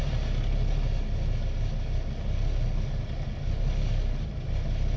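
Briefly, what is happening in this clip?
Race car engine running at a steady high pitch, heard from inside the cockpit.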